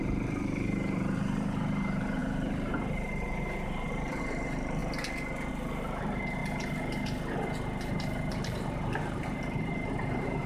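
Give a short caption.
Small portable generator engine running steadily with a constant hum.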